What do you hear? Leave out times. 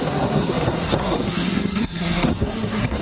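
FPV quadcopter's motors and propellers buzzing at a steady pitch under a high whine, with wind rushing over the drone's onboard microphone as it skims low over grass.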